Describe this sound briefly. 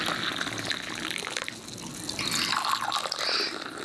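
Tea being poured into glass mugs, one after another: the stream splashes and gurgles as each mug fills.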